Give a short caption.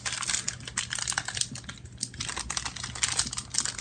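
Foil wrapper of a trading-card pack crinkling and crackling as it is handled and torn open, in quick irregular bursts.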